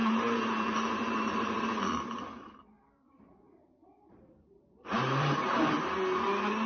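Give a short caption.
Electric countertop blender motor running, chopping papaya into a thick juice.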